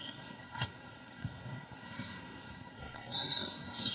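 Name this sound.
crow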